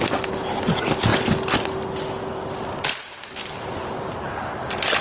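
A shotgun firing a squib test shell: a single sharp pop about three seconds in, much weaker than a normal shot, with the wad left stuck in the barrel. Lighter clicks and knocks come before it and once more near the end.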